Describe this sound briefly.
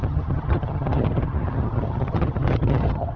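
Strong wind buffeting the microphone: a loud, gusty rumble with bursts of hiss.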